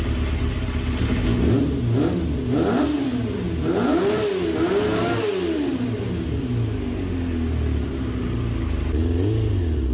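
Kawasaki 400cc four-cylinder motorcycle engine running at idle and being revved with throttle blips. Its pitch rises and falls several times in quick succession, then once more near the end before settling back to idle.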